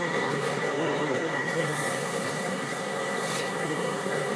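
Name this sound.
wire wheel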